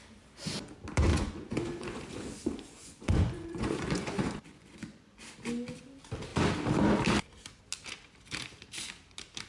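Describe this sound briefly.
Rustling and crinkling of a plastic shopping bag and packaging as groceries are unpacked.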